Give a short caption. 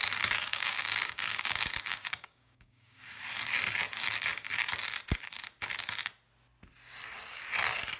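Packed brown sand crunching and grinding as a clear glass is pressed down through it onto a mirror.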